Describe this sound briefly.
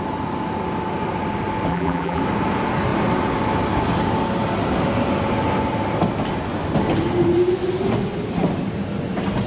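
Toyama Chiho Railway 10030-series electric train standing at the platform with a steady hum from its equipment, with two bursts of hiss.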